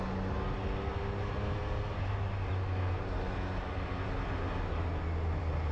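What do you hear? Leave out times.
Triumph Street Triple R's three-cylinder engine heard from the rider's seat, its pitch rising and falling over and over as the throttle is opened and closed, with wind and road noise underneath.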